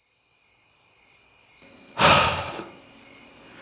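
Steady, high chirring of crickets in a night-time forest ambience, with one loud breathy sigh a little over two seconds in.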